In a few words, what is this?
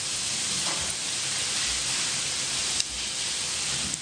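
audio static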